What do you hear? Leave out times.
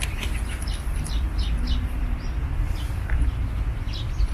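Small birds chirping in many short, scattered calls over a steady low rumble.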